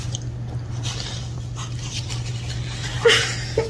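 Someone chewing a soft, juicy piece of tamarillo fruit, with faint wet mouth sounds over a steady low hum. A short, sharp, louder sound comes a little over three seconds in, followed by a smaller one about half a second later.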